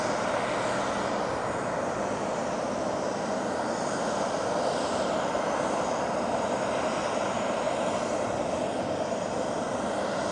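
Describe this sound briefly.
Steady aircraft engine noise: a constant hum that holds one pitch.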